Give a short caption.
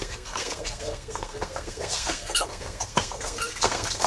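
Eight-week-old miniature schnauzer puppies playing: small puppy vocal noises mixed with many short clicks and scuffles of paws on the hard floor.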